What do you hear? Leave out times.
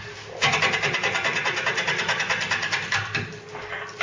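A 1/2 inch bowl gouge cutting an out-of-balance ash bowl blank spinning on a wood lathe at about 295 RPM.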